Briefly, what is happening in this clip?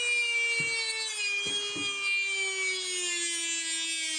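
Handheld rotary tool with a cutting wheel running at high speed as it cuts through a car canard: a steady high whine whose pitch sags and wavers as the wheel bites into the part under load.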